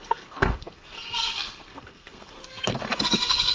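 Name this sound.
goat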